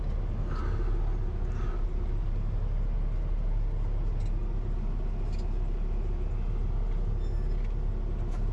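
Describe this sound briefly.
Peterbilt 389 semi truck's diesel engine running at low revs, heard from inside the cab as the truck creeps slowly over gravel: a steady low rumble with a few faint clicks.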